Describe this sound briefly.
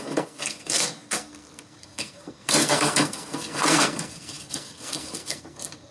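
Irregular clicks, snaps and scraping of plastic and thin metal as an LCD monitor panel is taken apart by hand, a screwdriver prying at the panel's frame. A few longer scraping or tearing stretches come among the clicks.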